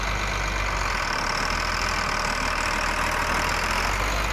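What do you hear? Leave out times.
1984 John Deere 4850 MFWA tractor's turbocharged six-cylinder diesel running as the tractor is driven.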